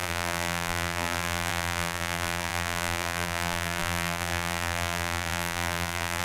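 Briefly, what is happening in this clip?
Steady rain falling, a continuous even hiss with no single drops or other events standing out.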